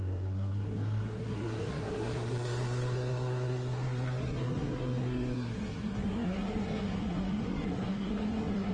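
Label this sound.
outboard motor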